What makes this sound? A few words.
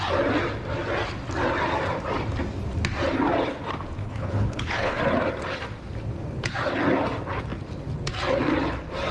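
ladle scraping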